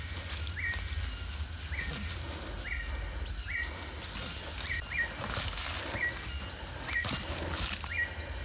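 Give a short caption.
Outdoor dusk ambience: a steady high-pitched insect drone.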